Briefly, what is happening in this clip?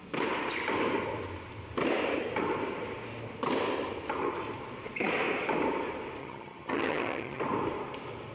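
Tennis ball struck by hand and slapping off the concrete front wall and floor in a frontón hand-ball rally.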